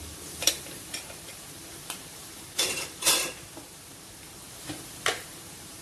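Metal spoon and spatula clinking against a metal wok several times, the loudest knocks about halfway through and again near the end, over a low steady sizzle of gourd frying in the pan.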